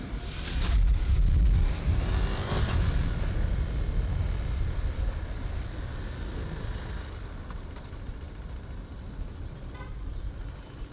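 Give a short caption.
KTM Duke 390 being ridden down a street, its single-cylinder engine running under heavy wind rush on the handlebar-held microphone.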